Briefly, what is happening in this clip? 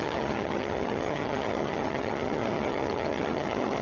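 Wheat thresher running steadily while threshing wheat, a loud continuous mechanical rattle and drone.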